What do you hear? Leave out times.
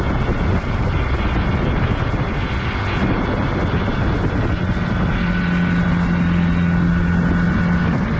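Motorcycle running at road speed, its engine noise mixed with wind rushing over the camera microphone.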